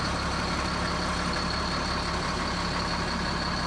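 Ford F650 dump truck's engine running steadily while its hydraulic hoist raises the dump bed, with a steady high whine alongside the engine hum.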